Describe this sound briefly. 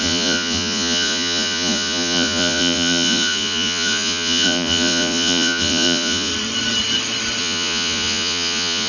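Angle grinder with a wire wheel brush running and scrubbing rust off a steel tank.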